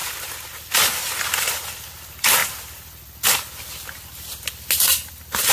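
A hand digging tool, such as a hoe, striking and chopping into soil while digging up tubers. The sharp, irregular strikes come about once a second, with two in quick succession near the end.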